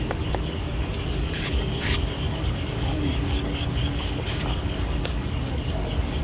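A knife working small fish on the ground: scattered light scrapes and taps over a steady low rumble, with one sharp knock near the end.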